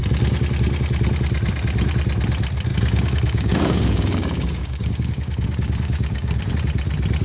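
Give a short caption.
Custom Harley-Davidson bagger's Jims 131 cubic-inch (2147 cc) V-twin idling steadily through a Road Rage exhaust.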